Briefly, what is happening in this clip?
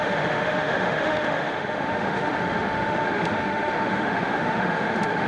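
Metal lathe running steadily with a constant mechanical hum, turning a repaired planer shaft.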